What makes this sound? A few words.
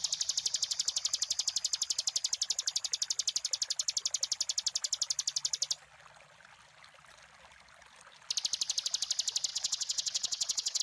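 prinia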